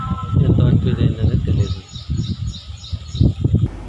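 Outdoor ambience: birds chirping in short repeated calls over a low, uneven rumble.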